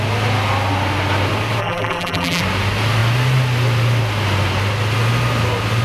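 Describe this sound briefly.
Lamborghini Aventador's V12 engine running at low revs, its deep note rising and falling gently several times as the throttle is lightly lifted and eased off.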